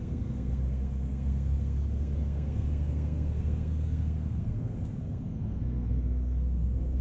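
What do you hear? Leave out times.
Scania R480 truck's six-cylinder diesel and tyre noise heard from inside the cab at road speed: a steady low drone that dips briefly a couple of times.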